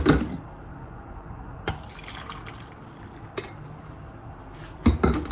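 Coffee poured from a glass drip-coffee-maker carafe into a glass mug, with a few clinks of spoon and glass near the start. Near the end come several knocks as the carafe is set back on the coffee maker.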